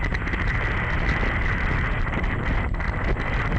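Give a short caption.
Riding noise on a BMW G 650 GS Sertão: wind rushing over the bike-mounted camera's microphone, mixed with the bike's single-cylinder engine running. It goes on steadily the whole time.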